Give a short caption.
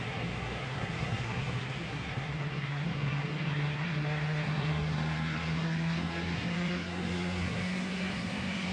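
Diesel garden pulling tractor engines running hard under load as they pull the sled, in two runs cut together.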